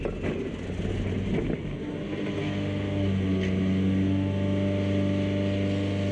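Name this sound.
car engine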